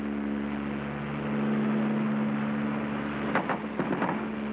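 OV-1 Mohawk's twin Lycoming T53 turboprops droning steadily in flight. From about three and a half seconds in, a run of short, sharp sounds breaks over the drone.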